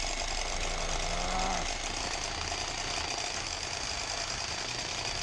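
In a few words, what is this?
power tool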